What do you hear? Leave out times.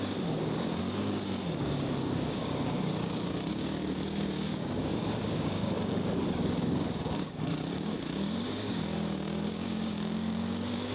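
Kawasaki KFX450R quad's single-cylinder four-stroke engine under way, its note rising and falling again and again as the throttle is worked.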